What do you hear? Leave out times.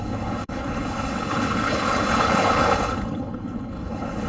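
Eureka PowerSpeed upright vacuum cleaner running.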